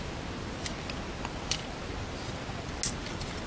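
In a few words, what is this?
RC car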